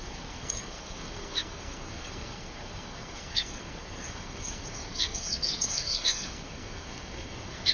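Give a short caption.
Small birds chirping around a pond.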